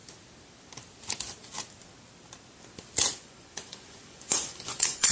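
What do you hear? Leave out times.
Small clicks and scrapes of an old alarm clock's brass movement and parts being handled and taken apart.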